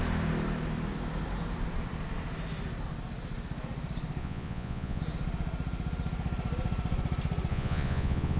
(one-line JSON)
{"title": "Sec., Zhongshan Rd., 礁溪鄉 - walking on the Road", "date": "2014-07-07 09:15:00", "description": "Traditional Market, Very hot weather, Traffic Sound", "latitude": "24.83", "longitude": "121.77", "altitude": "15", "timezone": "Asia/Taipei"}